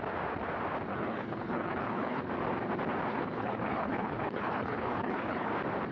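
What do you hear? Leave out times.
Loud, steady wind noise buffeting the microphone of a camera on a motorcycle at highway speed, with the motorcycle engine's even drone faintly underneath.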